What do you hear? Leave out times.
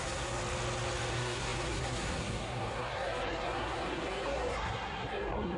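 Idling V8 of a 1956 Ford Thunderbird with its newly fitted Flex-A-Lite Flex-Wave electric puller fan running behind the radiator, lots of air rushing out past the fender.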